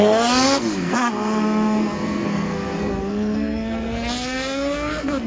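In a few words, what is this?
race car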